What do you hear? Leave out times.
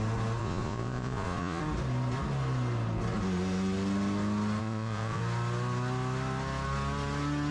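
Chevrolet Caravan's carbureted four-cylinder engine at racing speed, heard from inside the car. It revs up and lets off in turn, its pitch climbing and falling several times.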